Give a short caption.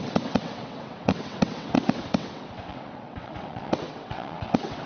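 Aerial fireworks shells bursting in quick succession.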